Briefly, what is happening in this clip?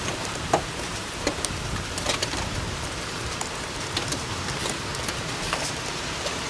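Steady rain falling, with scattered sharp drops striking close by.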